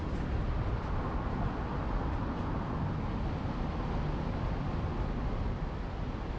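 Steady driving noise of a car on the move: tyre and road rumble with wind rushing over the action camera's microphone, even throughout.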